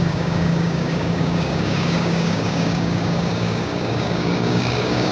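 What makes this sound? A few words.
engine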